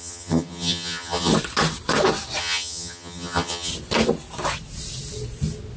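Sheets of paper being handled and gathered into a stack: soft rustling with a few sharp taps, the loudest about one and a half and three and a half seconds in.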